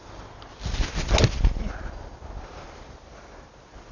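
A golf iron, a 4-iron, strikes a teed ball once with a single sharp click about one and a half seconds in. The shot is a low stinger hit off the tee.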